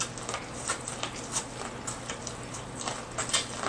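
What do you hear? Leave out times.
Biting and chewing corn off the cob: a steady stream of small crisp clicks and crunches as kernels are bitten off.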